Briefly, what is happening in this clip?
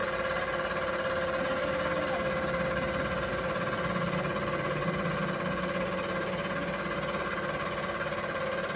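Fiber opening machine for pillow filling running steadily: a continuous motor hum with a steady mid-pitched whine that holds unchanged throughout.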